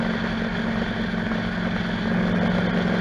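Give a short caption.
Motorcycle engine running steadily at cruising speed, a constant hum under heavy wind and road noise on the microphone.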